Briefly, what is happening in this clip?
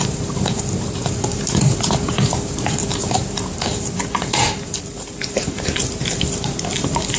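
Dog gnawing an elk antler chew: irregular clicks and scrapes of teeth on the hard antler, some far louder than others.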